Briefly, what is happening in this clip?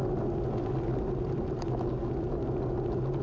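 Steady wind rush and rumble of bicycle tyres on a gravel road, picked up by a camera riding on the bike.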